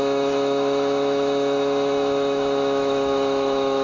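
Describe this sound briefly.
BMW K1200R's inline-four engine running at a steady cruising speed, an even, droning exhaust note.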